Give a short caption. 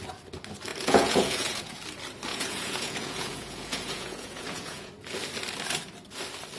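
Thin wooden slats of a fruit crate being pried and pulled off with pliers, giving a series of sharp cracks and snaps.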